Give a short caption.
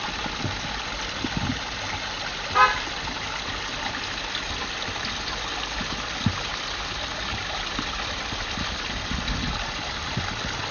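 Water trickling steadily over the stones of a small garden rockery cascade, a constant hiss.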